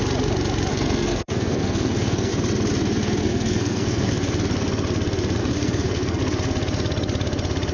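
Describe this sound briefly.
Gravely Commercial 10A walk-behind tractor's single-cylinder Kohler K241 engine running steadily under load while its snowblower throws snow, with a faint wavering whine above the engine note.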